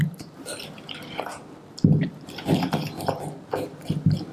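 Fork beating a soft, wet filling of stracchino cheese, grated Grana and egg in a glass bowl: irregular squelching strokes, with the tines clicking and scraping against the glass.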